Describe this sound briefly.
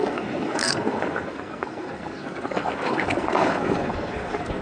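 Sea water lapping and sloshing against the rocks, with wind on the microphone and several short louder rushes of noise along the way.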